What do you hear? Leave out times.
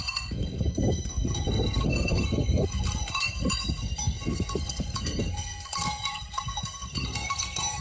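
Several livestock bells (Swiss cowbells) on grazing animals, clanking and ringing irregularly at a few different pitches that overlap.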